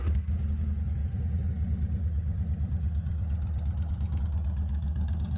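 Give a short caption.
Victory Vegas V-twin motorcycle engine started on the button: a faint click.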